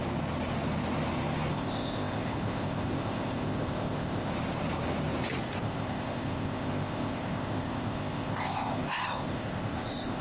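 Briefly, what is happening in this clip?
Steady background hum and hiss, as from a running motor or traffic, with a few sharp clicks and knocks scattered through it.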